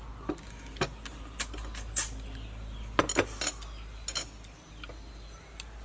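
Eating sounds: scattered sharp clicks and clinks of chopsticks and a spoon against a plate and a glass bowl, about a dozen, bunched most closely a little past the middle.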